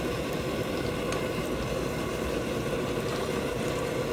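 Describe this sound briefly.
Chicken patties frying in oil in a nonstick pan, over a loud, steady mechanical drone with a hum, such as a kitchen extractor fan or gas burner. A metal spatula clicks against the pan a few times.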